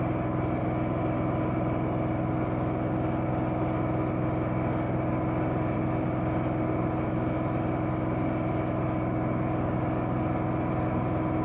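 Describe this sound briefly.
Steady mechanical hum made up of several constant tones over a low hiss, with no change in pitch or level.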